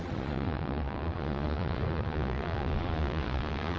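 A loud, dense rumbling roar that starts abruptly, recorded at street level as the World Trade Center's South Tower begins to fall. The narration calls it the boom of an explosion heard before the collapse.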